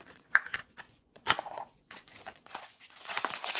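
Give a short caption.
Plastic wrapper layers being torn and peeled off a Miniverse toy capsule ball in a series of short rips.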